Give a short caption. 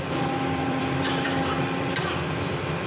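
Steady drone of running foundry furnace machinery, with a few held hum tones. A few brief taps and scrapes of a steel skimmer against the crucible as dross is skimmed off the molten metal.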